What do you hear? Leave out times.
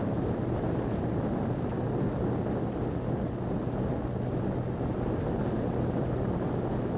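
Yamaha XJ6 Diversion's 600 cc inline-four engine running steadily at cruising speed, mixed with wind and road noise from riding on a wet street.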